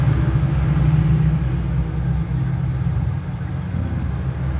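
Low, steady engine-like hum with a noisy haze, easing off about two seconds in: a motor vehicle engine running.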